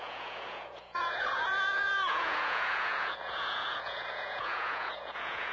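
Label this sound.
breathing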